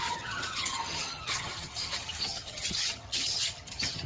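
A Doberman on a leash moving about and jumping up on a person: scratchy rubbing and scattered clicks from its claws on a concrete floor and its paws against clothing, with one sharper knock about three seconds in.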